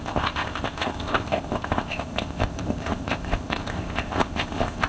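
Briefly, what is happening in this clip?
Close-miked chewing of food.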